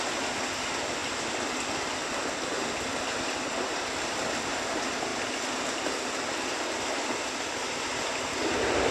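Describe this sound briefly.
Steady rain falling on grass and leafy plants, an even hiss with no pauses.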